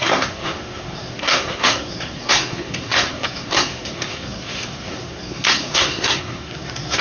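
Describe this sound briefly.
Green banana leaves being torn and their stems snapped by hand, giving irregular sharp cracks, some single and some in quick pairs or clusters. A faint high chirp repeats steadily behind them.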